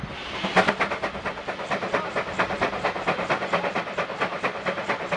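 20 HP Minneapolis steam traction engine's exhaust chuffing in a fast, even beat, about six a second, starting about half a second in after a short hiss of steam.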